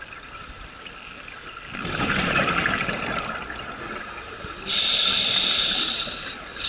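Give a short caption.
Scuba diver breathing through an open-circuit regulator underwater: three bubbling exhalations.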